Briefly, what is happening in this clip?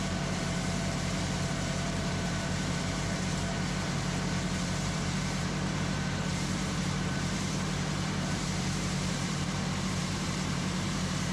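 Diesel tractor engine running steadily.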